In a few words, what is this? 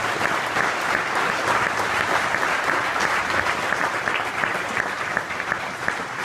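applause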